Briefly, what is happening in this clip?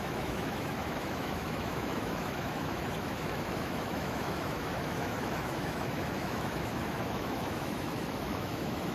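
Lidder river gushing over shallow rapids and boulders: a steady, even rush of fast-flowing mountain river water.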